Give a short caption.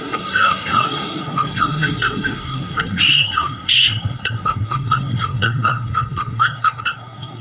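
Four-month-old lutino cockatiel singing: runs of short, quick chirping notes with brief pauses in between, mixed with a few sharp clicks.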